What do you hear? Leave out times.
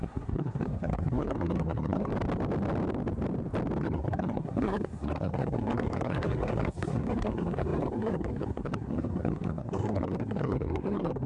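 Strong wind buffeting the camera microphone.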